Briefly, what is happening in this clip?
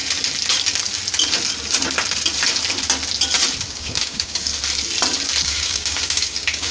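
Small fish sizzling in hot mustard oil in an iron kadai, with a metal spatula scraping and clicking against the pan as the fried fish are lifted out. The oil keeps sizzling as the pan empties.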